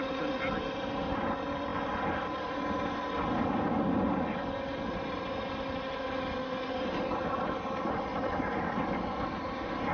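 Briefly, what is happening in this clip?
Talaria Sting electric dirt bike under way: a steady whine from its electric motor and drivetrain, drifting slightly in pitch with speed, over fluttering wind rush on the microphone.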